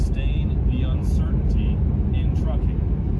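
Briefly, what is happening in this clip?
Steady low drone of a semi truck's engine and road noise heard inside the cab while driving, with a man talking over it.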